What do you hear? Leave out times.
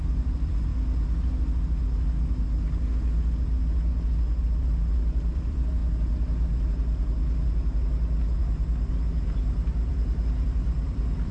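Motorboat engine running steadily at low speed: a constant low rumble with an even hum.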